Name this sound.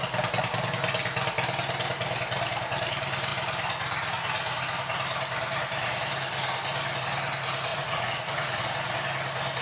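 motorcycle engine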